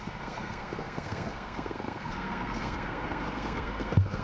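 Footsteps crunching through snow over a steady background hum, with a heavier thump near the end.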